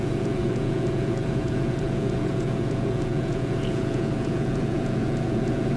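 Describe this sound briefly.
Steady low hum and hiss with a faint steady tone above it, unchanging throughout.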